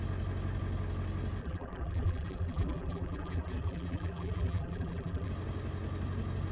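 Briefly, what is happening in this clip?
A vehicle engine idling steadily, a low even hum that holds the same pitch throughout.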